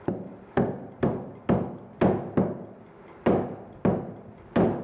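A heavy butcher's cleaver chopping a goat's tail into pieces on a wooden chopping block: about nine sharp chops at irregular spacing.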